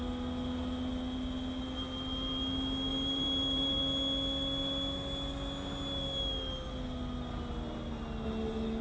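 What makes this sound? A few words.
race car engine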